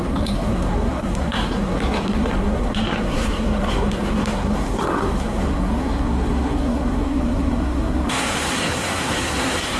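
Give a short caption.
Close, wet sounds of juicy mango and juice: squishing, dripping, and juice poured from a carton into a glass.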